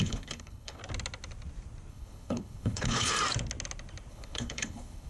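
Irregular bursts of clicking and rattling as a handheld tool works on a metal latch on a wooden coop door, the longest burst near the middle.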